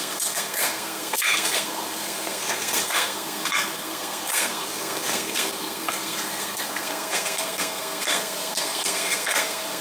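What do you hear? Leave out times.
Nessmuk carving knife cutting into a willow spoon blank.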